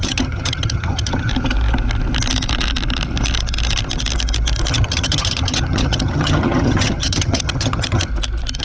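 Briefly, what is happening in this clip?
Mountain bike ridden fast down a dirt singletrack, heard through a GoPro action camera's microphone: a heavy, steady wind rumble over the sound of the tyres on dirt, with frequent small rattles and knocks from the bike going over bumps.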